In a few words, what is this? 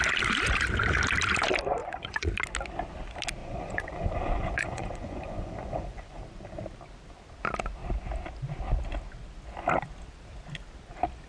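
water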